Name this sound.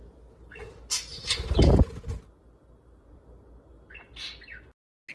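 budgerigar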